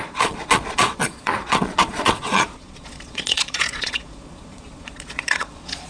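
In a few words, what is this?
knife chopping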